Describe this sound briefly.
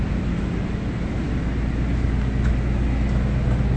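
Steady low mechanical hum of machinery running.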